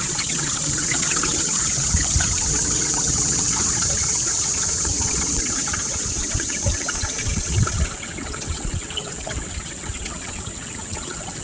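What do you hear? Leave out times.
Shallow forest creek trickling and gurgling as it runs over and between mossy rocks.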